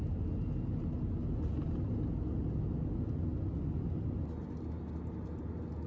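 Jet airliner engine and cabin noise heard from inside the cabin: a loud, steady rumble with a low hum. It eases slightly about four seconds in.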